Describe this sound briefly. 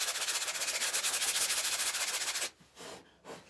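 Hand sanding of an MDF table-saw insert's edge with sandpaper wrapped around a wooden block.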